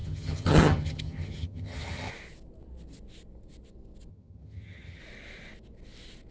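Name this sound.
thump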